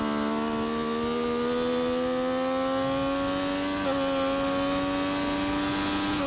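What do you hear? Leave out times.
Triumph Daytona 675's three-cylinder engine heard from onboard at racing speed, over wind rush.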